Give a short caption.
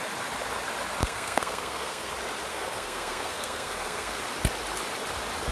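Steady rush of flowing river water from the Kodhaiyar river.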